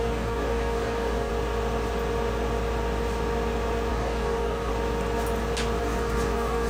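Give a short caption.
Steady electrical machine hum: a constant mid-pitched tone over an even hiss.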